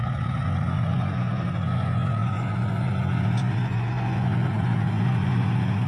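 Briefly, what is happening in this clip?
Kubota tractor's diesel engine running steadily under load while driving a rear rotavator through the paddy soil.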